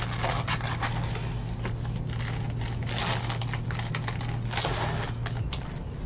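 Crinkly plastic wrapper of a trading-card box-topper pack being torn open and handled by hand: irregular crackles and snaps, loudest at the very start and again briefly twice later, over a low steady hum.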